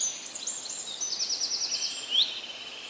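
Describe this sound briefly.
A busy chorus of small birds chirping: quick hooked notes and short rapid trills, many overlapping, over a faint steady outdoor hiss.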